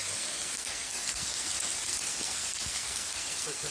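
Footsteps on dry leaf litter on a forest floor: a few scattered soft crackles and clicks over a steady high hiss.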